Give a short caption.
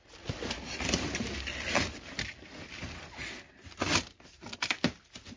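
Utility knife slicing the packing tape along a cardboard box's seam: several scraping cuts.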